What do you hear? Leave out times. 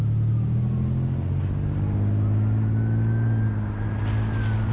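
An emergency vehicle's siren wailing in slow rising and falling sweeps.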